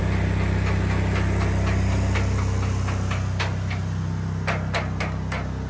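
A steady engine hum runs under a series of sharp knocks of steel being hammered, sparse at first and then louder and closer together in the second half.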